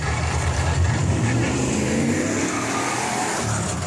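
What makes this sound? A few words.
car engine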